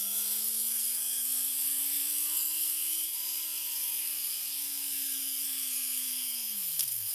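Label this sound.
motorcycle engine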